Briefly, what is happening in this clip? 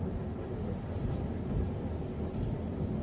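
Wolmi Sea Train car running along its elevated track, heard from inside the cabin: a steady low rumble with a couple of faint knocks.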